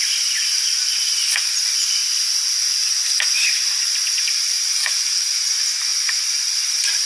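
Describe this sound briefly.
Kitchen knife cutting strawberries on a wooden board.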